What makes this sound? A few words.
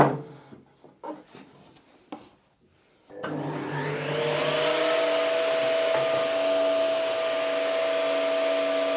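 table saw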